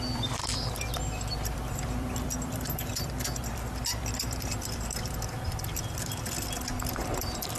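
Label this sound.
rigging hardware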